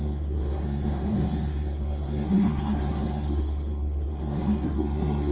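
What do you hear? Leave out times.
A small engine revving up and dropping back again and again, most likely a chainsaw cutting limbs, over the steady drone of a running Bandit Intimidator brush chipper.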